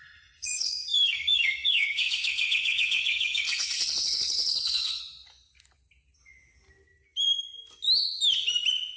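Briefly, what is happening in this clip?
Cucak ijo (greater green leafbird) singing loudly in long phrases of fast rattling trills and swooping notes, with brief pauses between phrases.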